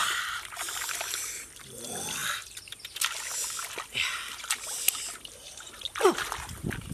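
Hands splashing and scooping in shallow muddy ditch water while feeling for fish, in short irregular bursts. About six seconds in there is a louder moment with a falling pitched call.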